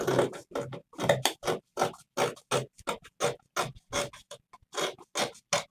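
Dressmaker's scissors snipping through Ankara print cotton fabric, one quick crunching cut after another at about three to four a second, as they work along the armhole curve.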